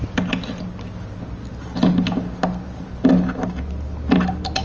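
Scattered light clicks and knocks of hands handling small hardware and wood on a workbench while a screw-in hook is fitted into a wooden spice rack.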